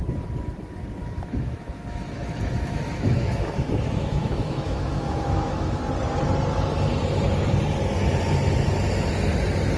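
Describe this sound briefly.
Steady outdoor rumble of wind on the microphone.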